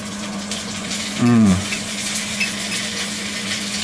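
A man gives a short, falling "mmm" of enjoyment about one and a half seconds in while eating schnitzel. Under it runs a steady hiss and low hum, with a few faint clicks of a fork.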